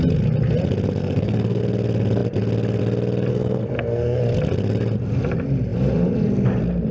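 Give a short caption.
Compact demolition derby car's engine.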